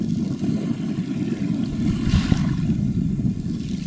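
Wind buffeting the microphone with a low, uneven rumble, over the wash of water from the passing container feeder ship, which hisses up briefly about halfway through and again near the end.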